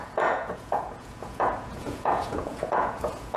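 Sticky cheese-and-almond-flour dough being kneaded by hand in a glass bowl: about seven even, sharp slaps and knocks, one every half to two-thirds of a second.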